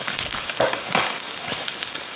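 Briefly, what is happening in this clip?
Footsteps through forest undergrowth: irregular snaps and crackles of twigs and leaf litter underfoot.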